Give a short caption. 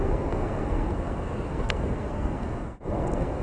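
Steady wind noise on the microphone, low and even.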